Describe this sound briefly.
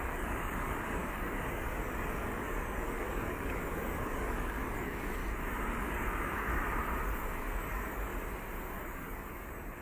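Boeing 747-400F freighter's four jet engines at takeoff thrust as it lifts off and climbs away.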